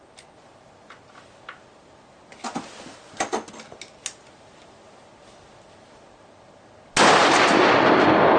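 A single shot from an M14-pattern semi-automatic rifle about six and a half seconds in: loud and sudden, with a long echo that dies away over the next two seconds or more. Before it, a few light clicks and knocks.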